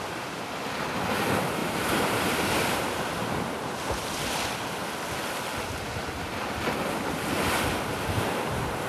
You decided to go for a walk along the seaside via Riba Nemesi LLorens. At Punta des Baluard, it is a tight hairpin bend and there is no pavement. So here is your choice: either you get splashed by the sea that is hitting and copiously washing the street, or crashed by the many vehicles - cars and above all scooters and quads - that noisily run through the town.